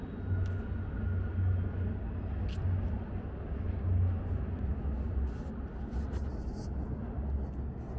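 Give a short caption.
Outdoor city ambience.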